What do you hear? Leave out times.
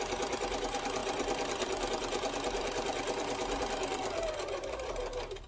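Singer Classic domestic sewing machine top stitching.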